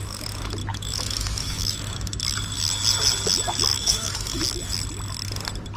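Insects chirping in a steady run of rapid, high-pitched pulses, over a low steady hum and faint distant voices.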